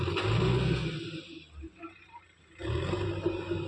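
JCB backhoe loader's diesel engine revving hard twice under working load: one burst about a second and a half long, then a second burst starting about three seconds in.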